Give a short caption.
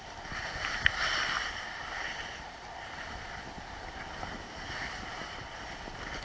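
Skis hissing and scraping over packed snow as a skier runs down a groomed piste, swelling louder in a couple of turns, with wind noise on the microphone and a few sharp clicks.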